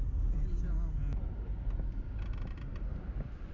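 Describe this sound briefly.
Steady low engine and road rumble of a moving car heard from inside its cabin.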